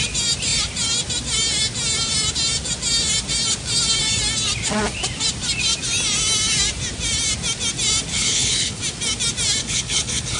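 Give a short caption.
Honey bee buzzing faintly, its wavering buzz broken by rapid crackling, as it struggles frantically while caught in a spider's web and under attack by the spider.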